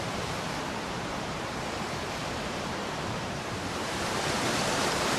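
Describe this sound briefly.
Fast-flowing Fitzroy River floodwater rushing, a steady, even noise of turbulent water.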